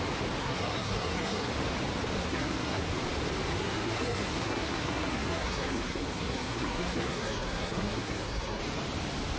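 Steady rush of a mountain waterfall cascading over rocks.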